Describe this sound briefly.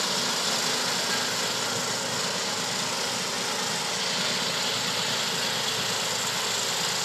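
Walk-behind rice reaper's small air-cooled petrol engine running steadily as the machine cuts standing rice with its cutter bar.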